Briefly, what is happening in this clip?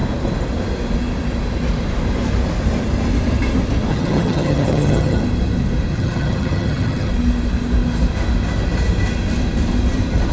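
Manifest freight train's cars (covered hoppers, tank cars and boxcars) rolling steadily past on the rails.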